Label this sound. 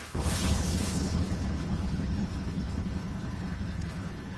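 train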